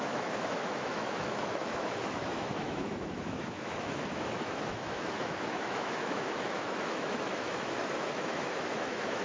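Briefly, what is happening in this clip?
Mountain stream rushing over rocks and down a small cascade.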